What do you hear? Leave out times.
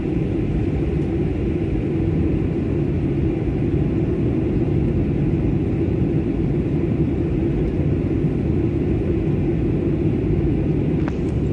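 Steady low rumble of a Boeing 737 MAX 9 taxiing, heard inside the cabin: its CFM LEAP-1B engines running at low taxi power.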